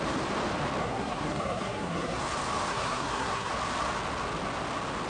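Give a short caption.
Steady roar of tornado wind from storm footage, an even rushing noise with no break. A faint steady tone runs under it at times.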